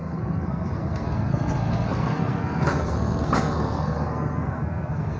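Car engine idling steadily, a low even hum, with two short clicks about two and a half seconds in.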